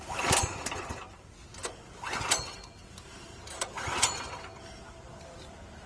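Three short scraping, rattling noises, about two seconds apart, from the controls of a baby roller's Hyundai petrol engine being worked by hand, over a low steady hum.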